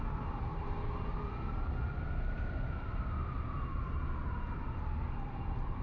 Tianxiang Rd., Taipei City - Small streets
walking in the Tianxiang Rd.Traffic Sound, Binaural recordings, Zoom H4n+ Soundman OKM II